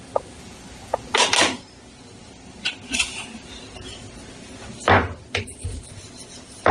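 Sharp knocks and small clicks of a wooden rolling pin and hands working dough on a marble rolling board: a double knock about one and a half seconds in, and two louder knocks about halfway and near the end.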